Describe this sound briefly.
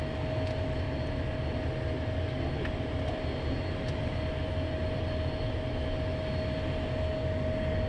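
Steady cockpit noise of an Embraer Phenom 100 light jet in the climb: the rush and low drone of its twin turbofan engines and the airflow, with a steady whine running through it.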